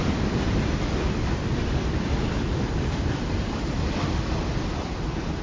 Сквер им. Стальского, Махачкала, Респ. Дагестан, Россия - Caspian Sea
Beach "Moon Coast"